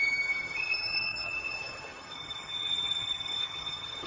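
Solo violin playing three quiet, very high held notes, each higher than the last, with the orchestra silent.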